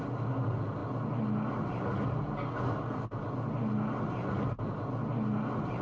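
Playback of a ghost-hunting EVP recording: a steady, rumbling hiss of recorder noise that cuts out briefly twice. Somewhere in the noise a faint voice is taken for a man saying "yeah, freaking right, man".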